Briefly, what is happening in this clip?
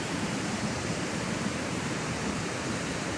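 Steady rushing of a shallow, rocky river and waterfall: an even wash of water noise.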